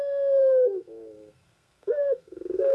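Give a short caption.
Puter pelung (domestic ringneck dove) cooing.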